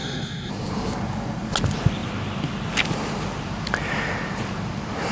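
A single crisp click about one and a half seconds in: a pitching wedge striking a golf ball on a short chip shot.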